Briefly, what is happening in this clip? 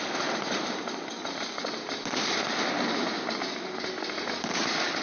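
Fireworks display.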